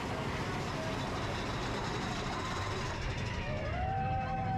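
Big Thunder Mountain Railroad mine-train roller coaster running along its track: a steady loud rush of wheels and wind. From about three and a half seconds in, riders whoop in long rising-and-falling cries.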